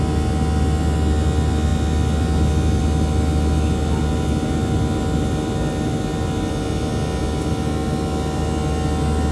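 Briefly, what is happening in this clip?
Cabin noise inside a Boeing 737 climbing after takeoff: a steady low drone from the jet engines and rushing air.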